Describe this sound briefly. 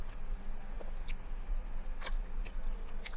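A person chewing a mouthful of food close to a clip-on microphone: irregular wet clicks and smacks from the mouth.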